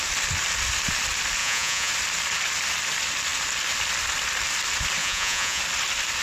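Steady sizzling hiss from meat frying in a cast-iron Dutch oven set directly on glowing charcoal briquettes, with a few soft low thumps.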